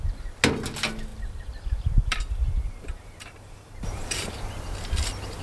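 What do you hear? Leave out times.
Shovel digging into a heap of earth: a few short, sharp scrapes and knocks spaced apart, faint, over a low rumble.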